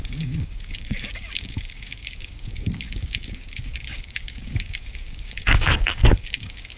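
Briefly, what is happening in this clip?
Water gurgling and sloshing against a camera filming underwater, in irregular loud bursts over a low steady hiss.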